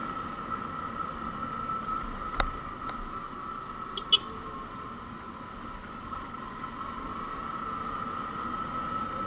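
Motorcycle engine running steadily at low speed on a rough dirt track, with a steady tone over its noise. A sharp knock about two and a half seconds in, and a brief high squeak a little under two seconds later.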